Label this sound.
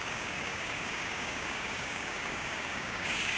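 river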